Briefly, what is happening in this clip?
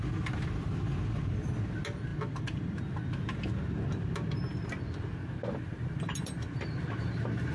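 A steady low rumble of vehicle noise, with scattered sharp clicks and metal taps as the oil sump drain plug is worked loose with a ratchet wrench and turned out by hand.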